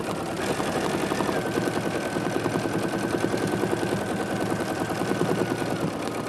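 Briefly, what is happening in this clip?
Bernina sewing machine free-motion quilting: the needle stitches fast and steadily over the motor's whine.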